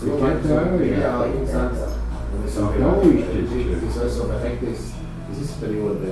Innsbruck, Österreich - zum toni
zum toni, innsbruck